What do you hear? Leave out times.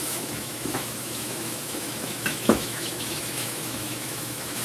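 A kitchen tap running steadily.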